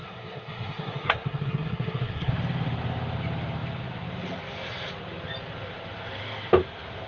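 A motor vehicle's engine passing by: a low, quickly pulsing sound that swells and fades over about four seconds. Two sharp metal knocks, one early and a louder one near the end.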